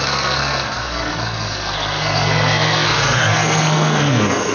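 A vehicle engine idling at a steady low pitch, its note sliding down near the end. Over the second half a rushing noise grows louder, with high whines falling in pitch, like a low-flying plane passing.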